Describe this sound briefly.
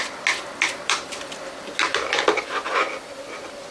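Plastic spatulas scraping and tapping icy, half-frozen soda sherbet on the chilled metal plate of a Hapi Roll ice cream roll maker.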